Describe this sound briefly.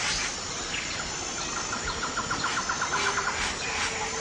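Birds calling in short trills and clusters of rapid notes several times, over a steady high-pitched, pulsing insect chorus.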